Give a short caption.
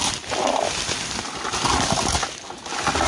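A hand-held berry picker raked through bilberry bushes.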